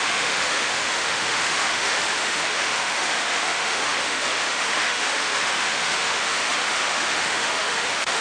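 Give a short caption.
Rain falling steadily: an even, unbroken hiss of many drops, with no single drops or thunder standing out.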